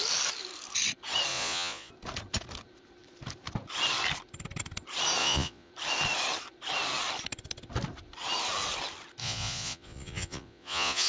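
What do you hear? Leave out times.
Angle grinder working the welded seams of steel boxes in short, uneven passes with gaps between them.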